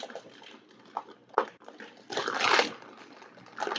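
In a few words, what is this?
plastic bag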